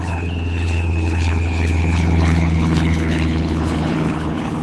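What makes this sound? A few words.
airplane engine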